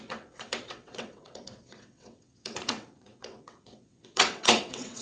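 Irregular light plastic clicks and knocks as the lid-lock actuator is pulled out of and handled in a GE top-load washer's lid switch. About four seconds in, water rushes into the tub for a second or so as the fill valve opens.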